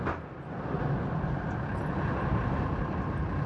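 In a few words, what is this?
fire engine siren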